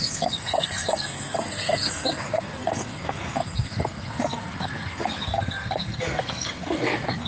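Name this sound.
hen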